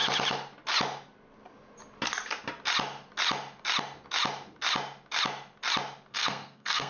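Electric gel ball blaster (Little Moon ARP9, version 2 gearbox) dry-firing on a 7.4 V battery. It fires a short full-auto burst of rapid snaps at the start, then single semi-auto shots, a sharp mechanical snap about twice a second.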